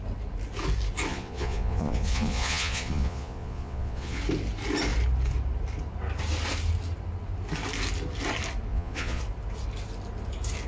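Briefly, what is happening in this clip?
Fresh spinach leaves rustling and crinkling as they are pressed by hand into a plastic measuring jug, in a series of soft, irregular handling sounds. They come in brief clusters.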